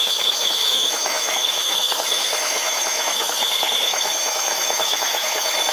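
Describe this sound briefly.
Vapor honing cabinet's blast nozzle spraying a wet abrasive slurry with compressed air onto a carburetor body: a steady hiss with a high whistling tone running through it.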